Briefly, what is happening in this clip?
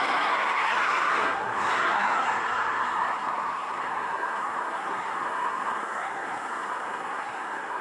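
Road traffic.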